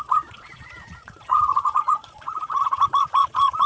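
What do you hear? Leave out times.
Zebra dove (perkutut) cooing.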